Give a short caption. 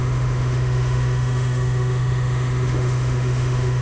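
A steady low electric hum with several fainter steady tones above it, over a constant wash of moving water.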